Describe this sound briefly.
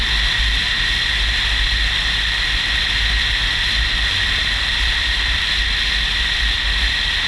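Steady rush of wind and road noise from a touring motorcycle on the move, a deep rumble under a constant high hiss.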